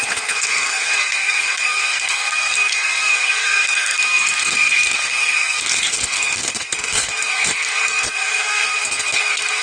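Hand tools clinking, scraping and rattling against the metal of a Ford 8.8-inch IRS rear subframe and differential: scattered light clicks and knocks, over a faint steady high whine.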